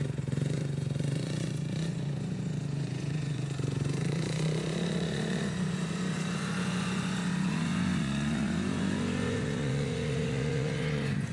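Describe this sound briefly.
Honda CRF250X dirt bike's single-cylinder four-stroke engine running steadily as it is ridden at low speed. The revs rise and fall a few times.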